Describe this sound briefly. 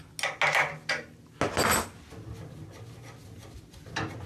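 Steel open-end wrenches, tied together on a ring, clinking and jangling as a 3/8-inch wrench loosens the thermocouple nut on a water heater's gas control valve. Irregular clicks and rattles.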